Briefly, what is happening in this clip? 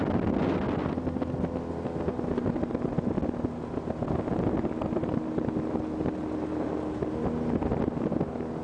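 Small boat's motor running steadily while underway, its engine note stepping to a different pitch a few times.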